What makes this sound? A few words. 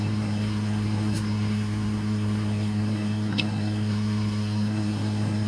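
motor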